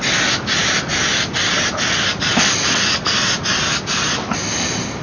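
Aerosol can of Aqua Net Super Extra Hold hairspray spraying a hiss that dips about three times a second, stopping near the end.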